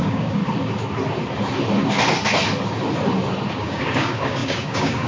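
Steady running noise of a moving Indian Railways first-class AC sleeper coach, heard from inside the coach, with a few sharper knocks about two seconds in and again past four seconds.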